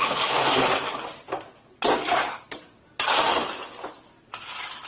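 Ice cubes scooped out of a stainless-steel bar ice well and dropped into a glass, clattering and rattling in four bursts, the first and longest at the start.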